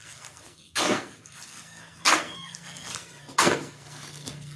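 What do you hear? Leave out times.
Steel shovel digging and scraping into a water-soaked pile of sand, gravel and cement, mixing concrete by hand on the ground.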